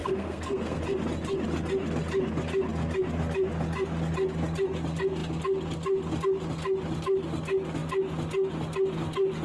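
Big old 45 HP black diesel oil engine running steadily at slow speed, with a regular heavy beat of about four firing pulses a second.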